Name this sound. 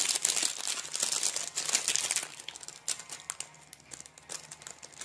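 gum wrapper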